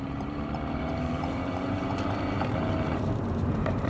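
Alpine A110's 1.8-litre turbocharged four-cylinder engine and exhaust in Sport mode, heard from inside the cabin as the car accelerates. The revs rise, fall back about three seconds in as it shifts up, then climb again.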